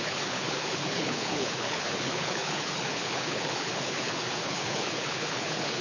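Steady, even rushing noise with no distinct events, like the sound of flowing water or wind in the open.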